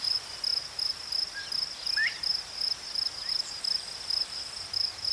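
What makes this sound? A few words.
insect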